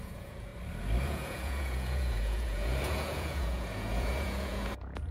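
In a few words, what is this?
car engine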